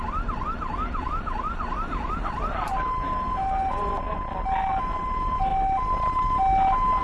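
Ambulance siren in a fast rising-and-falling yelp, about three cycles a second, switching about two and a half seconds in to a two-tone hi-lo pattern that alternates a high and a lower tone, then cutting off abruptly near the end. Steady road noise runs underneath.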